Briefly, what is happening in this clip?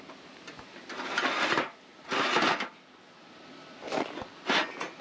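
Steel angle iron being handled.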